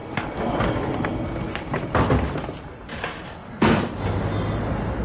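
Footsteps and rustling, then a car door slams shut a little under four seconds in, followed by a steady low engine hum.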